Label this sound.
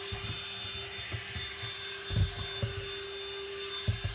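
handheld vacuum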